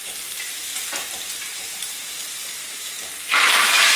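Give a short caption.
Rolled Japanese omelette (dashimaki tamago) frying in a rectangular tamagoyaki pan: a low sizzle, with wooden chopsticks clicking and scraping against the metal pan as the egg is rolled.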